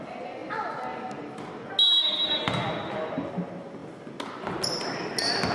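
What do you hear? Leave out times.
Youth basketball game sounds in a reverberant gym: indistinct voices of players and spectators, a basketball bouncing on the hardwood floor, and a few short, high sneaker squeaks on the court after the tip-off.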